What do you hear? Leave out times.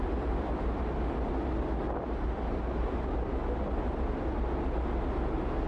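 Steady rumble and rush of a large ferry under way at sea, heard on the open deck: a deep engine drone mixed with wind and the water noise of the wake.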